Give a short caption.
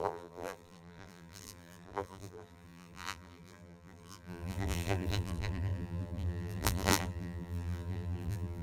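Scattered clicks and scrapes from a landing net and its metal pole being handled on stone paving.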